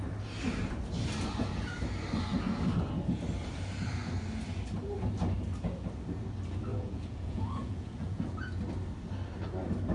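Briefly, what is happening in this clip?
JR West 287 series electric express train running, heard from inside the passenger car.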